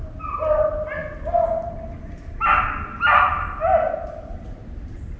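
Hunting beagles baying in a run of drawn-out, overlapping bawls, the sound hounds make when trailing a rabbit. The calls stop about four seconds in.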